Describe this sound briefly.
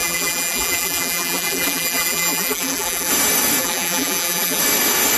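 TIG welding arc on a steel axle bracket.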